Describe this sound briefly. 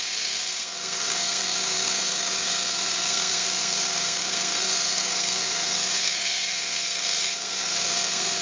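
Belt grinder running with a well-worn abrasive belt, a steel knife blank pressed against it to take the sharp edge off: a steady hiss of steel on the belt over the motor's hum.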